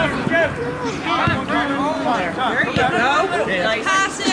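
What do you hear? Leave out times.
Overlapping voices of players and spectators calling and chattering at a soccer match, with a few short, sharp knocks in between.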